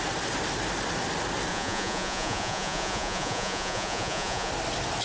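Steady loud rushing noise inside an airliner cockpit on approach through heavy rain: slipstream and rain against the windshield, with one brief tick near the end.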